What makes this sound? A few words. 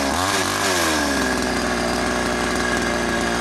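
chainsaw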